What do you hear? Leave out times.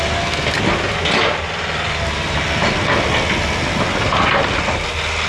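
Crawler dozer with a root rake working brush: its diesel engine runs steadily while the tracks clank and brush cracks, with a few sharp cracks and knocks along the way.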